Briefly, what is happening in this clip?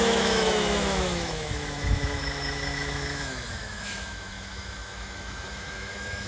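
DJI Phantom 3 Standard quadcopter's four motors and propellers whirring with the aircraft on the ground.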